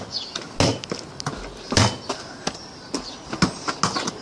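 Football bouncing on hard ground, a string of sharp thuds at uneven intervals, about one every half-second to a second.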